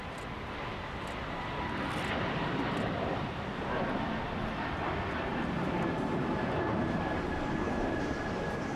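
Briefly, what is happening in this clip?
Airbus A220-300's Pratt & Whitney PW1500G geared turbofan engines at takeoff thrust as the jet rolls, lifts off and climbs away.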